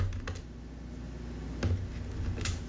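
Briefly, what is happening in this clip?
Small screwdriver taking out the screws that hold down the battery and speakers in an HP Chromebook 11 G6 laptop: many irregular clicks and taps of metal on screws and plastic chassis, over a steady low hum.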